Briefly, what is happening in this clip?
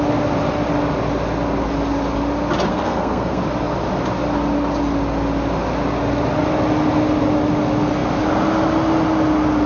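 Caterpillar hydraulic excavator's diesel engine running steadily under working load as it digs and swings, its hum shifting slightly in pitch a few times.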